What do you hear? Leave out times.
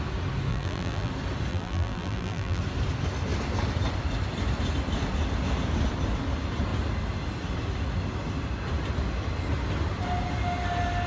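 Freight train's autorack cars rolling past at track side: a steady rumble and rattle of steel wheels on rail.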